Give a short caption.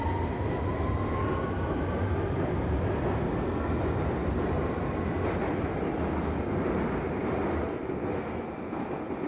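A London Underground 2009 Stock train pulls out of the platform and accelerates away.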